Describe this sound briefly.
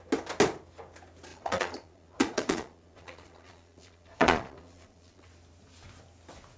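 Grocery packaging being unpacked.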